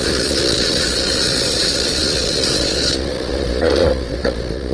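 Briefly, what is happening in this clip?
Aerosol spray can spraying in two bursts.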